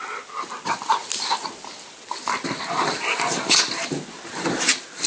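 Border collie and Czechoslovakian wolfdog tussling, panting and whining, with a few sharp clicks, the loudest about three and a half seconds in.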